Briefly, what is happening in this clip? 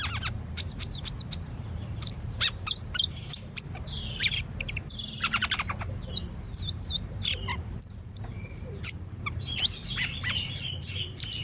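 Asian glossy starling singing: a busy, unbroken run of short, sharp chirps, squeaks and high whistles, with a few quick trills.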